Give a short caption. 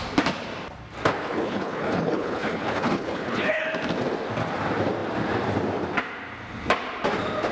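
Skateboard wheels rolling and carving around a wooden bowl in a continuous rumble, broken by a few sharp knocks.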